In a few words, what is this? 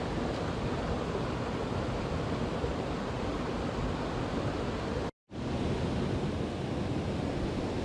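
stream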